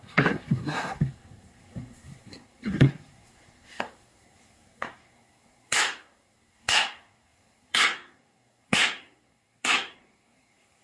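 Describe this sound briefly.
A new hickory handle being seated in a steel ball peen hammer head with a wooden mallet and knocks against the bench. First come irregular heavy wooden knocks.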